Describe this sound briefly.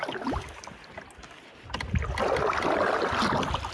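Canoe paddling on calm water: a plastic-bladed paddle dipping and pulling, with water swishing along the hull and faint knocks.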